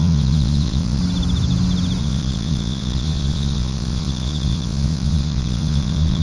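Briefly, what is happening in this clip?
A chorus of crickets chirping in rapid pulsed trills that come and go in bouts, one voice much higher-pitched than the rest, over a steady low hum.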